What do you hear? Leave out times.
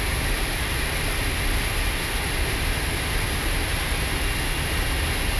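Steady, even hiss of an Airbus A340-300 flight deck's ambient noise while the aircraft taxis slowly onto its stand: cockpit air-conditioning airflow and engine noise, unchanging throughout.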